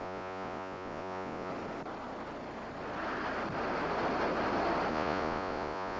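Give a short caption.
Wildfire burning in strong, gusty wind.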